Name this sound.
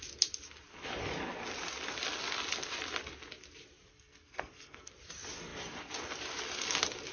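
gym chalk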